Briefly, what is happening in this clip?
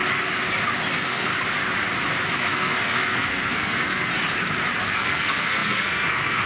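Steady din of a crowded broiler chicken flock, a dense mass of high cheeping and calling with no single bird standing out, over a faint steady hum.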